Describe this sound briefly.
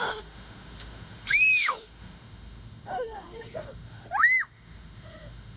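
Children shrieking and squealing in excitement.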